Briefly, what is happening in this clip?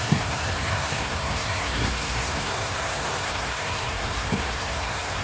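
Lobster tails and sauce sizzling in a hot wok: a steady frying hiss over a low hum, with a few faint clicks of utensils against the food.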